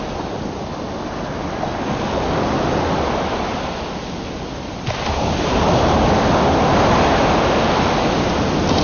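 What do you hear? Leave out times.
Ocean surf breaking on a beach.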